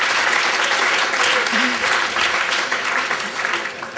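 Audience applauding, the clapping dense and steady and then dying away near the end.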